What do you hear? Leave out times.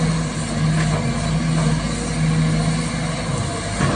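Sumitomo hydraulic excavator's diesel engine running while it digs, with an evenly pulsing low engine note and a few sharp knocks.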